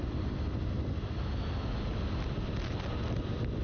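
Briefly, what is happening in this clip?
Wind roaring over the microphone on a moving sport motorcycle, with its engine running steadily underneath while cruising at about 100 km/h.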